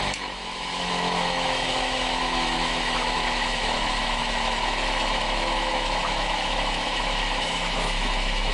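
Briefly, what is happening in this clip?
Homemade mini wood lathe running while a hand-held cutting tool scrapes a spinning wooden blank.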